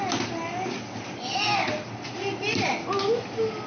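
A young child's voice making wordless sounds while a cardboard toy box is handled, with a couple of sharp knocks and a short scrape of cardboard.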